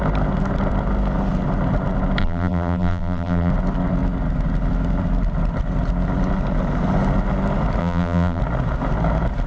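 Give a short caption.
Harley-Davidson MT350's single-cylinder four-stroke engine running steadily under way, its pitch stepping up and down now and then with the throttle.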